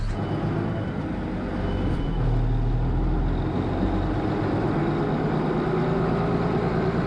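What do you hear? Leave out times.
Tractor diesel engine, a Case IH 1455, running steadily at working speed, heard from inside the cab.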